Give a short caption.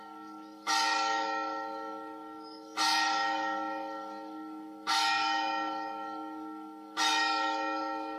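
A single bell tolling slowly.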